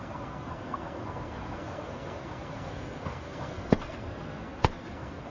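Two footsteps of shoes on grass, sharp and clear, about a second apart near the end, over a steady hiss of seaside ambience.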